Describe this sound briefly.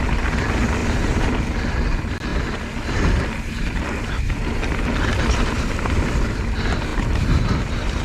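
Wind buffeting the microphone of a helmet-mounted camera on a fast mountain-bike descent, over the constant rumble and rattle of knobby tyres rolling over loose gravel.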